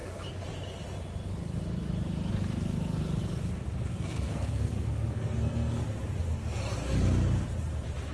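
Low rumble of a motor vehicle engine that builds over several seconds, is loudest about seven and a half seconds in, then eases off.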